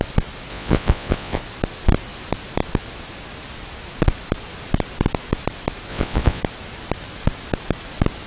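Irregular sharp clicks, a few a second, some in quick pairs and clusters, from serotine bats at their roost, over a faint steady hiss.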